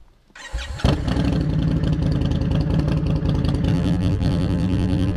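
2020 Indian Scout Bobber Twenty's V-twin engine being started: it cranks briefly about half a second in, catches half a second later, and then idles steadily.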